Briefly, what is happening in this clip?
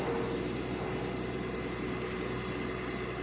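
Diesel engine of a crawler excavator running steadily during manual refuelling.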